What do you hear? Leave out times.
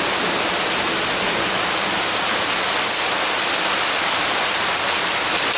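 Steady, heavy rain falling.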